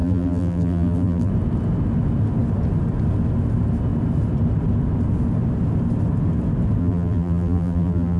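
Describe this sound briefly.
Steady low drone of a car's engine and tyre noise heard from inside the cabin while driving on a snowy road.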